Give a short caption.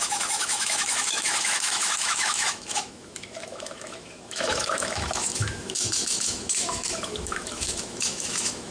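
Hot meat stock poured from an enamelled cast-iron pot through a metal mesh sieve into a glass bowl, splashing steadily.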